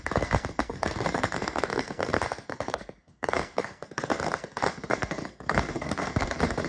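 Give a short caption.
A long string of firecrackers going off.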